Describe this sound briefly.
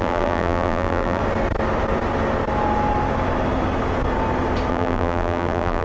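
Volvo B7TL double-decker bus, with its 7-litre six-cylinder diesel, heard from inside the saloon while travelling at steady speed. There is a steady engine and road rumble with a held drivetrain whine.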